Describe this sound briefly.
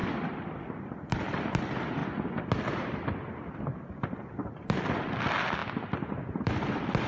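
Aerial fireworks going off in a long volley.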